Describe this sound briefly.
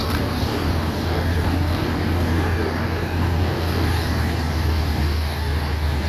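Surjeet six-fan thresher running steadily under load as crop is fed in, driven by a John Deere 5038D tractor's three-cylinder diesel engine: a constant machine drone of engine, threshing drum and fans.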